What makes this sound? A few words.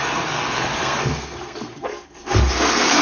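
running water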